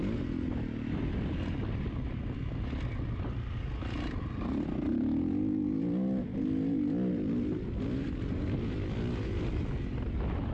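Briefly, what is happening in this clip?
Kawasaki KX motocross bike's engine under hard riding, revving up and falling back again and again as the rider opens and closes the throttle and shifts around the track.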